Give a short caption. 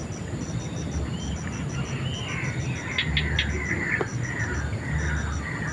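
Steady high-pitched insect chirping, pulsing evenly throughout.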